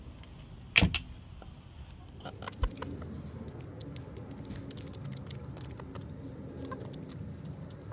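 Hens pecking and scratching at dirt: many short scattered clicks with a few faint clucks. A single sharp knock, the loudest sound, comes about a second in, with a smaller thump a couple of seconds later.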